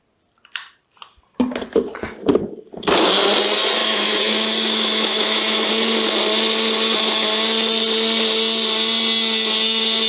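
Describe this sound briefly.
Clicks and knocks as the blender jar is handled and fitted onto its base.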